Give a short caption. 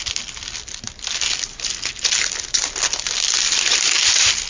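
Foil wrappers of 2020 Bowman Baseball hobby packs being torn open and crinkled, with the cards inside flipped through between packs.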